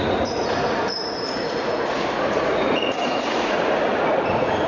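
Badminton rally in a large sports hall: rackets hitting the shuttlecock and shoes squeaking on the court floor, over a steady background of voices and play from the surrounding courts.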